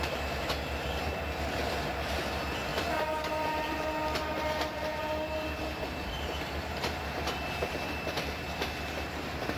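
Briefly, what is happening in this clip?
Freight train rolling past with steady rumble and clatter of wheels.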